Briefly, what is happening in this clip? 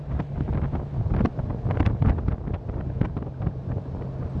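Wind buffeting the microphone of a camera riding on a vehicle at highway speed, over engine and road noise.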